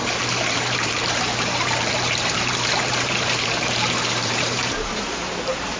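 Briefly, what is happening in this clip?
Seafood-market ambience.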